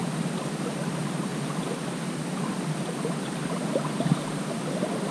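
Shallow river water flowing and gurgling steadily, with a few faint small ticks scattered through it.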